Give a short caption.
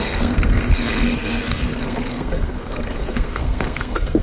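Mountain bike riding along a dirt trail.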